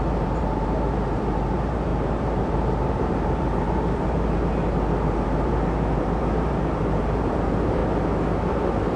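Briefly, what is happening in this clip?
A passenger train's power van (furgón usina) runs its generator to supply power to the whole train, a loud, steady machine drone with a constant low hum and no change in pitch.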